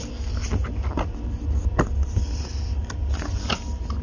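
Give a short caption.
Paper bus timetable leaflets rustling and crinkling as they are handled, turned over and unfolded.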